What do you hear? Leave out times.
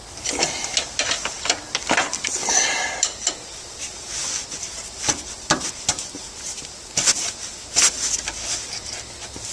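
Scattered light metallic clicks and scrapes of a steel tool and a main bearing shell being worked into place around the crankshaft journal in the engine block.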